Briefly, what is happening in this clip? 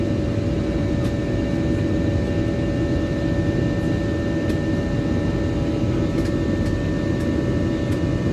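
Cabin noise inside an Airbus A321 in its climb after takeoff: the jet engines and the rushing air make a steady, loud rumble, with a few constant whining tones on top.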